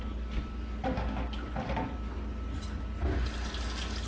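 A steady low hum with a few faint knocks and clatters, and one sharp knock about three seconds in.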